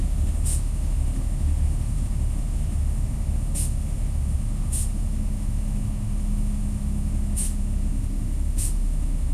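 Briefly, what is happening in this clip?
TCV Karat city bus engine running as the bus drives, heard from inside the cabin as a steady low drone with a hum; the engine sound is, in the uploader's words, extremely broken.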